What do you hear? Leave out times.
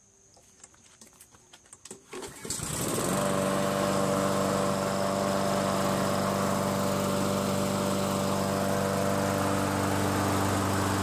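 Honda four-stroke lawn mower engine pull-started by its recoil cord.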